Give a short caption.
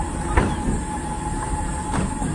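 Small electric vehicle rolling over paving, likely a mobility scooter: a steady low rumble under a constant faint motor whine, with a few sharp clacks as the wheels hit bumps.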